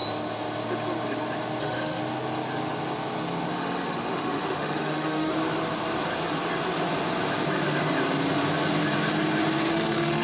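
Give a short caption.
Piper Meridian's PT6A turboprop being spun on its starter.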